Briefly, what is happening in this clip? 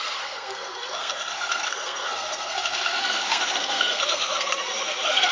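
Electric RC crawler trucks' motors and geared drivetrains whining as they crawl over dirt and through grass, the pitch rising and falling with the throttle.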